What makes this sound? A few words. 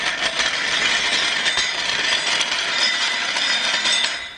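spray can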